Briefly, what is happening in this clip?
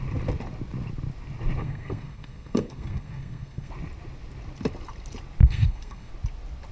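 Scattered knocks and thuds of fish and gear being handled on a wooden boat's deck, over a low steady rumble.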